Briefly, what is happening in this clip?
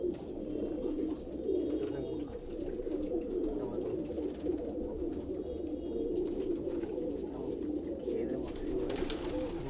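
A large flock of domestic pigeons cooing continuously, many birds overlapping into a steady low murmur, with brief sharp higher sounds now and then.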